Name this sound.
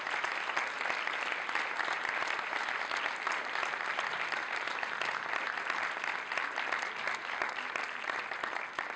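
applause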